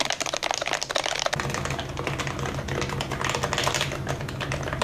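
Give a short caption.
Fast, continuous typing on an HHKB-layout keyboard with Topre switches in an aluminum-plated Taycan by DN case.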